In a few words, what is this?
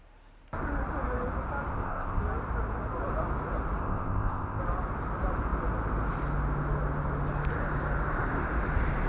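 traffic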